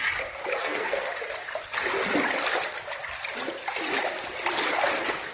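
Legs wading through thigh-deep water, swishing and splashing, with the sound swelling and easing about once a second as each stride pushes through.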